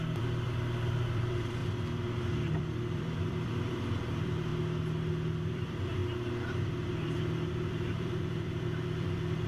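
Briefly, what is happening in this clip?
Votec V252's piston engine and propeller running steadily, heard inside the cockpit.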